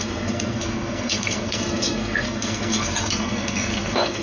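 Pork belly slices frying in oil in a pan, sizzling with scattered pops and crackles over a steady low hum. A single sharp knock sounds about four seconds in.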